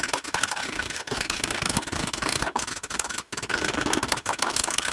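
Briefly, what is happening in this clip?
Rapid, steady taps of a small hammer on thin brass sheet, forming it cold over a wooden hammer form.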